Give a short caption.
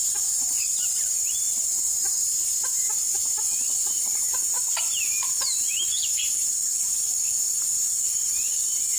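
Red junglefowl clucking in several short bursts of sharp calls, over a steady high-pitched drone of insects.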